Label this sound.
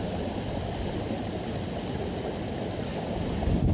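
outdoor ambience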